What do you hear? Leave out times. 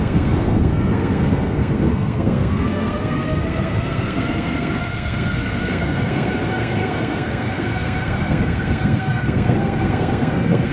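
Boeing 787's Rolls-Royce Trent 1000 jet engines spooling up to takeoff thrust.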